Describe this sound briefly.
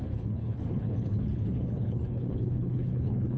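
Mitsubishi Pajero Mini driving steadily along a rough unpaved road, heard from inside the cabin: the engine holds an even note over the low rumble of the tyres on gravel and dirt, with a few faint ticks.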